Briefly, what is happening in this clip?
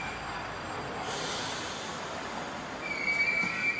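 Moscow Metro train pulling into a station, running with a steady rumble and wheels squealing.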